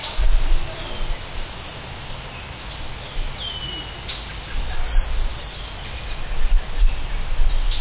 Philadelphia suburb bird songs
Sunset bird songs recorded outside of Philadelphia, PA, USA, in May of 2020.
ambient, spring, nature, ambience, field-recording, birds, ambiance